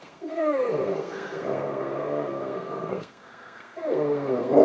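St. Bernard crying for attention: two long, drawn-out whining moans, each dropping in pitch at the start and then held. The first starts about half a second in and lasts nearly three seconds. The second, louder one starts about four seconds in.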